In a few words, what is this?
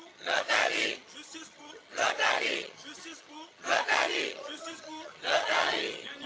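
crowd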